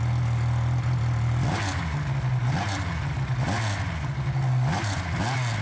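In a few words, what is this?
snowmobile engine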